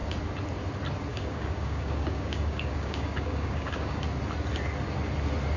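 Close-up chewing of roti prata, with many small wet mouth clicks, over a steady low hum.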